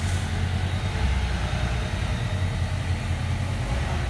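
Inline-four engine of a 2020 Honda CBR1000RR-R SP Fireblade with its factory Akrapovic exhaust, running steadily at idle-low revs as the bike pulls away slowly, with no revving.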